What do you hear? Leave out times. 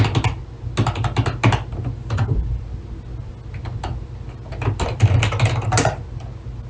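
Computer keyboard keys being pressed.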